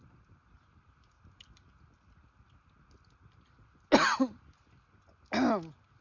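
A man chews quietly, then coughs hard twice, about a second and a half apart, each cough falling in pitch. He puts the coughing down to a bite with too much seasoning.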